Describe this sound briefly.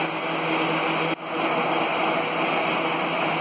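Cardboard pizza-box production machinery running.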